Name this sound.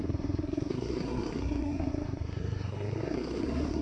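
motorcycle engine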